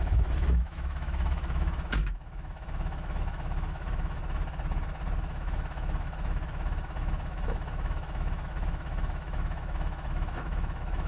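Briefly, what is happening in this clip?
IHC 745 tractor's diesel engine idling, heard from inside the cab.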